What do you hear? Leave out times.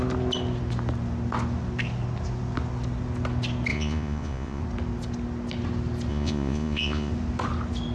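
Tennis rally on a hard court.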